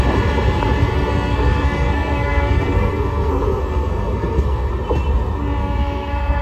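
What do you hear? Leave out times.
A passenger train's last coaches roll slowly past on the track and move away, the rumble of wheels and coaches fading steadily.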